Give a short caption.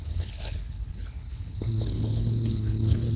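A person's low voice imitating a truck engine.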